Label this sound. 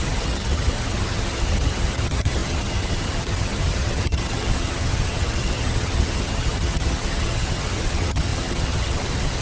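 static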